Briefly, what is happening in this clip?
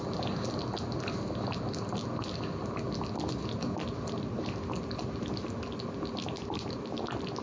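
Mustard cream sauce simmering in a skillet around chicken breasts on medium heat: steady bubbling with irregular small pops and crackles.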